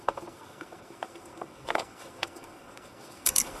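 A few light clicks and knocks of the stock plastic intake duct on a BMW 335i being pushed and seated into place in the engine bay.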